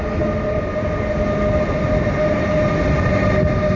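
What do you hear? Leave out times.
Passenger train running: a steady rumble from the wheels and running gear with a constant whine above it.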